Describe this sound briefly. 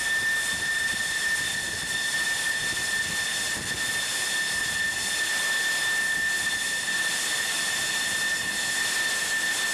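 F-14 Tomcat jet engines running on the deck with a loud, steady high turbine whine over a rushing roar.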